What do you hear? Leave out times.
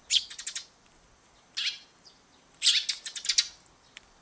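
Eurasian tree sparrows chirping.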